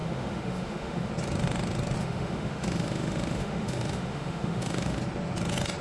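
Handheld laser welder firing on an aluminium mold part in about five short bursts of hiss, each under a second, over a steady machine hum.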